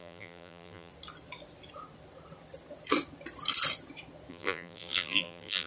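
Close-up mouth sounds of a person chewing a mini chicken-and-cheese taco bite: faint at first, then louder wet smacks and clicks from about halfway through as she sucks her fingers.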